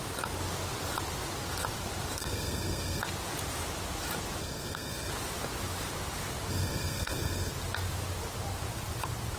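Knife blade tapping down on a small cutting board as food is sliced by hand: about ten sharp taps at uneven intervals, with a pause of a couple of seconds about halfway through.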